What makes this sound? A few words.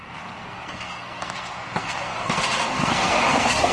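train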